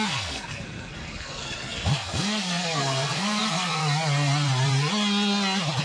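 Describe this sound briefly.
Two-stroke chainsaw revving in quick bursts.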